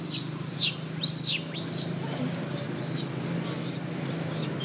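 Baby long-tailed macaque screaming in distress while an adult monkey grabs it: about a dozen shrill squeals in quick succession, several sliding down in pitch. A faint steady low hum runs underneath.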